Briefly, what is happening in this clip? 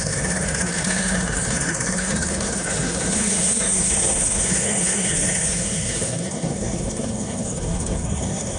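Richpeace automatic furniture sewing machine running steadily, stitching a quilted panel non-stop.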